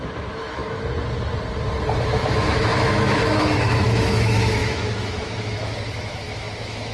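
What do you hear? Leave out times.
A Freightliner Class 66 diesel locomotive with its two-stroke V12 approaches and passes.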